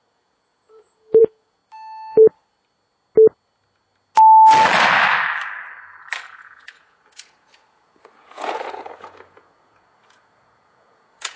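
Three short beeps a second apart and a longer, higher start beep, with an M1866 Wänzl rifle firing a 14x33R black-powder cartridge right on it; the loud shot echoes and dies away over about two seconds. Afterwards come small clicks and a brief rustle as the breech is worked for the next rapid-fire shot.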